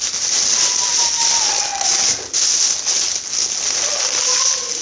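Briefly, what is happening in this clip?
Thin plastic bags rustling and crinkling in irregular bursts as they are handled and wrapped around vegetables.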